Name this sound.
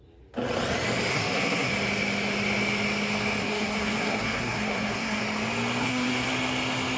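blender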